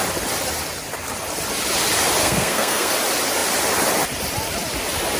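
Small wind-driven waves breaking and washing up on a lake beach, a steady surging wash with some wind buffeting the microphone.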